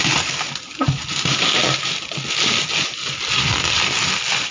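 Clear plastic and bubble wrap crinkling and rustling in irregular bursts as hands pull and crumple it off the air cooler.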